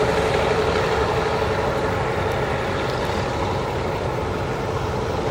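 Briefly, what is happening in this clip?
Diesel locomotive engine running steadily, heard at a distance.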